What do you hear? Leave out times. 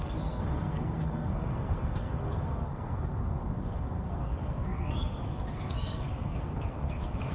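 Wild birds calling over a steady low rumble of outdoor background noise.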